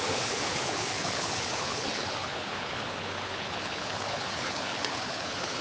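Steady rushing of rainwater gushing down a flooded street, with rain falling. The highest part of the hiss softens a little about two and a half seconds in.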